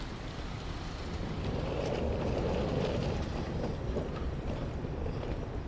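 Rumbling vehicle noise that swells about one and a half seconds in and then eases slightly.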